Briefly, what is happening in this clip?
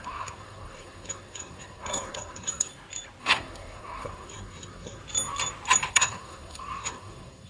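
Irregular knocks and clicks of handling and work, some with a short metallic ring.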